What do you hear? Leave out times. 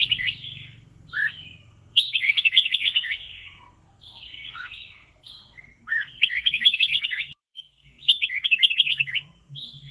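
Caged red-whiskered bulbul singing.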